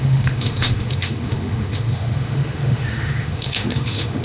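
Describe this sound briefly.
Scissors snipping through a plastic parcel wrapping in a handful of irregular sharp cuts, with crinkling of the plastic, over a steady low hum.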